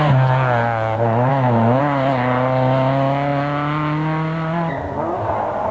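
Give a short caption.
Rally car engines driven hard as several cars pass one after another, their notes climbing and dropping with throttle and gear changes.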